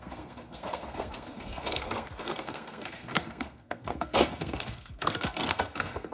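Plastic candy bags crinkling and rustling as they are handled and waved about, a dense run of crackles and clicks that is loudest about four and a half seconds in.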